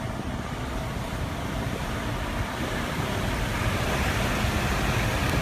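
Jaguar XF at speed heard from inside the cabin: a steady low rumble of engine, tyres and road, with wind noise over it, slowly getting a little louder.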